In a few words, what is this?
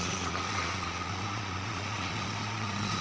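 truck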